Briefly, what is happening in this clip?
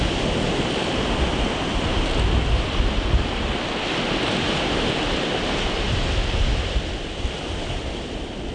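Ocean surf breaking and washing up a sandy beach as a steady rush.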